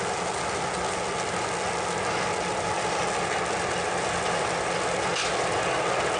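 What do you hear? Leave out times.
Diesel freight train crossing a railroad bridge: the locomotive's engine runs steadily and grows slowly louder.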